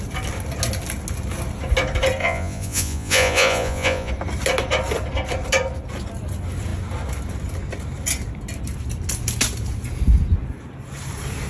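Hands rustling and scraping debris out of a rain gutter, busiest in the first half, with a few sharp clicks and knocks later on.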